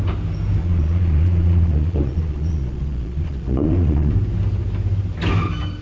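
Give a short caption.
1990 ZREMB passenger lift, rated at 1 m/s, travelling with a steady low motor hum and a few knocks.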